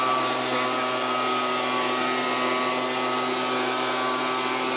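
Handheld gas leaf blower running at a steady speed, its engine note holding one pitch throughout.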